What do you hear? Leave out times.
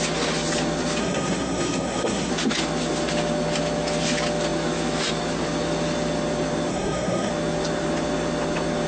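Spatula stirring and scraping through noodles and sauce in a nonstick frying pan: scattered light clicks and taps against the pan.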